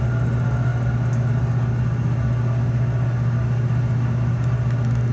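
Steady low hum of a laboratory fume hood's exhaust fan, with an even rushing noise above it.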